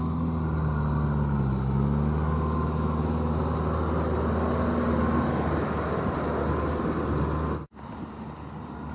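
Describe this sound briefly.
Kubota M6240SU tractor's diesel engine running steadily under load while pulling a rotary tiller through flooded paddy mud, growing louder as it draws near.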